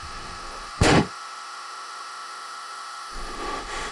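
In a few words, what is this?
thud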